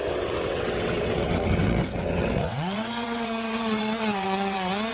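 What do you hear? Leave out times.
Two-stroke gas chainsaw running at high revs while cutting through a pine log.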